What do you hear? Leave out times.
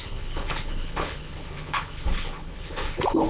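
Whiteboard duster rubbed across a whiteboard in a run of short wiping strokes.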